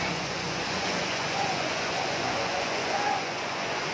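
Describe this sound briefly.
Heavy rain pouring down and floodwater rushing along a street, a loud, steady hiss.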